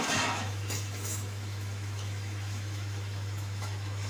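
A steel ladle clattering against an aluminium kadai as masala paste is tipped into hot oil, then a few lighter clinks of metal on metal over faint frying and a steady low hum.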